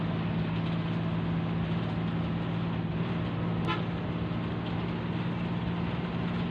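Bus engine running steadily at speed, heard from inside the cab over road noise, with a brief horn toot about halfway through.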